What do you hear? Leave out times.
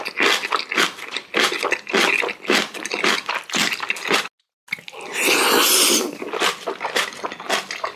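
Close-miked mukbang eating: a large mouthful of black-bean sauce noodles (jajangmyeon) and crunchy cabbage kimchi chewed rapidly, with a dense, irregular run of wet chewing and crunching.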